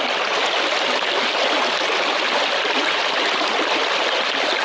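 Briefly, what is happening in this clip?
Running water: a steady, even rushing with no breaks.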